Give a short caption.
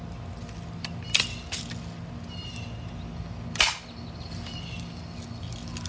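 Sharp clacks from a Crosman Legacy 1000 multi-pump air rifle being worked.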